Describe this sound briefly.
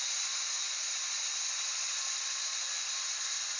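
Vertical band saw running and ripping a timber plank lengthwise, a loud, steady high-pitched hiss and whine of the blade in the wood.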